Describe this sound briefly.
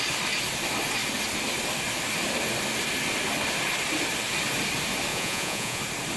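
Moving express passenger train heard from an open coach door: the steady rumble and rush of wheels on rail and passing air.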